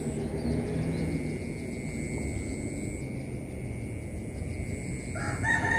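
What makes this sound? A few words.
rooster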